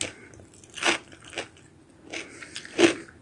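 A person chewing a mouthful of crisp raw salad with cucumber: a series of short, irregular crunches, about six over four seconds.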